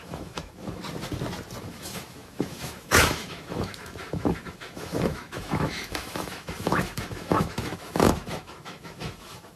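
Wolf dog digging and pawing at a fleece blanket on a bed: irregular scraping and rustling of fabric, the loudest stroke about a third of the way in, with the dog panting. The digging dies down near the end as it settles.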